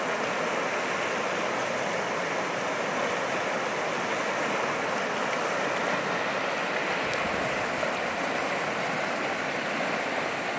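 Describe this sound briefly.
Shallow river water running steadily over rocky riffles, an even rushing that does not change.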